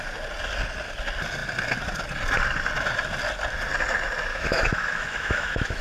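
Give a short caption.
Wheels rolling steadily over asphalt, heard muffled, with several sharp clicks as they cross cracks and seams in the pavement.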